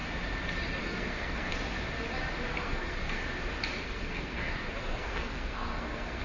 Wanfang Hospital Station - soundwalk
walking in the MRT Station, Sony PCM D50 + Soundman OKM II